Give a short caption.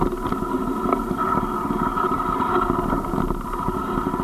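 Steady rolling noise of a vehicle's tyres on a gravel road going downhill, with scattered small ticks, heard from a camera riding along.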